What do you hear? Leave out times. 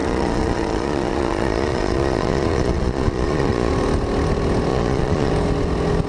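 Go-kart engine running hard under the driver, its pitch climbing steadily as the kart accelerates down the track.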